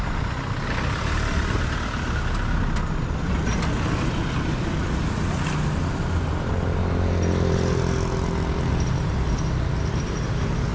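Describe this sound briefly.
Road traffic on a city street.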